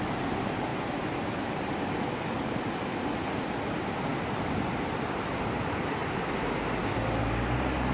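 Mountain stream rushing over boulders: a steady roar of white water, with a low rumble swelling near the end.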